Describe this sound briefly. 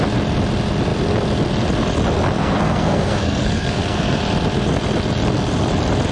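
Steady, loud engine drone with a constant low hum and a rushing noise over it, unchanging throughout.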